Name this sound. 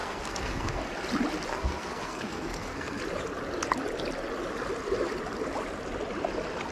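stream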